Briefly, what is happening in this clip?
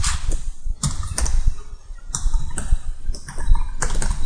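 Computer keyboard typing.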